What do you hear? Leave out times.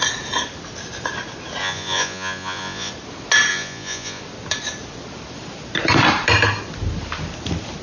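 Small stainless steel cups clinking against a glass mixing bowl and being set down on the table as sauces are poured in.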